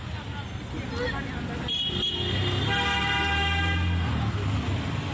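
A vehicle horn sounds in street traffic, held steady for about two seconds around the middle, with shorter honks before and after it. Voices of passers-by and traffic noise run throughout.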